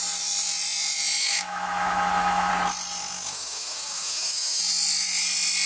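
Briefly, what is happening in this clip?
Steel blade of a gardening tool ground against the abrasive disc of a running bench disc sander.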